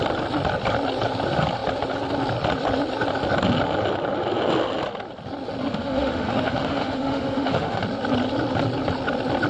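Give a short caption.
Plarail toy train's small battery motor running, its plastic wheels rattling and clicking over the plastic track, heard from a camera riding on the train.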